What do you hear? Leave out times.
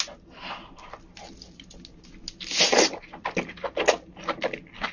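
Cooked king crab legs being cut open with scissors and the shell cracked: a run of sharp crunches and cracks coming in clusters with quiet gaps. Close-miked chewing of the crab meat.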